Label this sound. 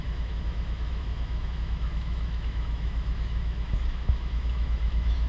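boat engine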